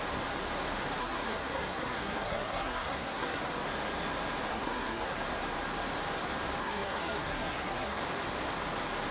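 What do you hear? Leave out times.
Steady, dense city traffic and tram running noise heard from aboard a Hong Kong double-decker tram.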